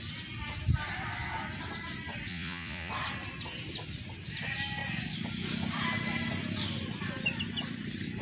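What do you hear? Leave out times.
Kittens meowing again and again.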